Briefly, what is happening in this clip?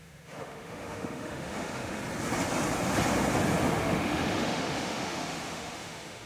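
A small wave breaking on a sandy beach.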